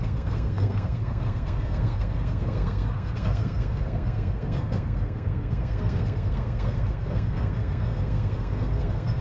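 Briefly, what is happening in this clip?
Miniature ride-on passenger train rolling along its track, heard from aboard: a steady rumble with dense clattering and rattling of wheels and cars.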